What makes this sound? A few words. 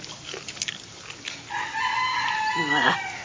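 rooster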